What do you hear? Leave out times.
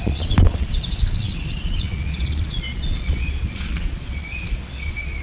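Several birds chirping and trilling over a low rumble.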